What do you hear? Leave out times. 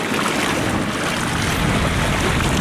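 Sea waves washing against a seawall.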